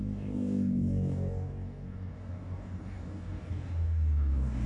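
Motor vehicles going past on the road beside the car. One engine falls in pitch about a second in, and a louder, deeper engine rumble comes near the end.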